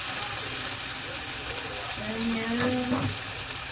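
Julienned potatoes and onion sizzling steadily as they stir-fry in a nonstick frying pan, with a short sharp clatter near the end.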